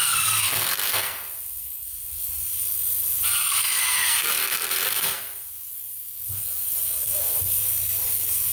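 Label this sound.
cordless driver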